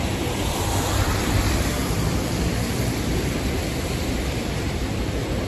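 Steady city street noise: a low traffic rumble and hiss, with no distinct events standing out.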